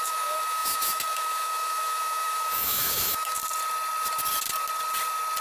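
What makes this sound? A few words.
cordless drill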